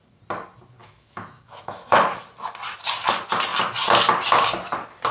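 Hands kneading and squishing soft homemade play dough in plastic bowls, with fingers rubbing and scraping against the bowl sides. It comes as a few scattered strokes at first, then a dense run of squishing and scraping from about two seconds in.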